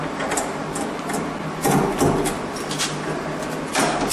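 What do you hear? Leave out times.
Key clicking and rattling in a door lock as the door handle is worked, in several short bursts.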